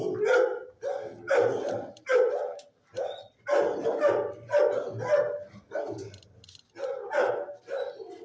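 Dog barking repeatedly, about two barks a second, with a short break about six and a half seconds in.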